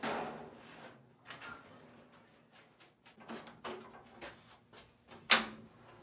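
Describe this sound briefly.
Aluminum trim coil being worked on a sheet-metal brake.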